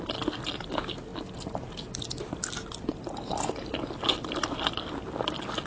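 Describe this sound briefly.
A person chewing and biting food close to the microphone, with many irregular short clicks and smacks from the mouth.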